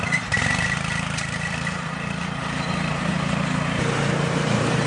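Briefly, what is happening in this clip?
John Deere two-stage snowblower running on its Princess Auto replacement gas engine while it blows through deep snow. The engine runs steadily.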